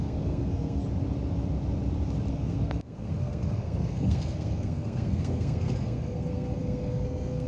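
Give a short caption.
Steady road and engine drone heard from inside a moving vehicle: a low rumble with a faint hum that slowly rises in pitch.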